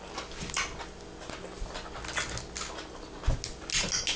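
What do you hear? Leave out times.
Close-up eating of crab legs: chewing, slurping and lip-smacking, with irregular sharp clicks.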